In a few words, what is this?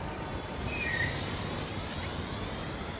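outdoor ambience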